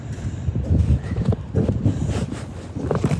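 Footsteps on concrete pavement with irregular low knocks, a sharp click just at the start and a few more knocks near the end.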